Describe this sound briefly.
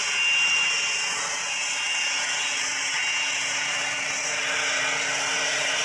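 Cessna Citation XLS twin-turbofan business jet taxiing close by, its engines at taxi power giving a loud, steady hiss with a thin high whine.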